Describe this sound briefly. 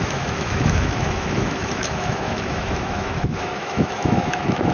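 Wind buffeting the microphone and bicycle tyres rolling on asphalt as a bike is ridden along a street.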